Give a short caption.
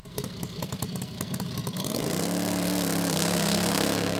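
Heavily modified 670cc Harbor Freight V-twin engine of a front-engine drag rail, run hard under load. It revs up and drops back several times as the throttle is opened and lifted.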